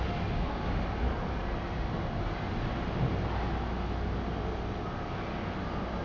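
Steady low rumble and hiss of ice-arena background noise, with a few faint steady tones running through it.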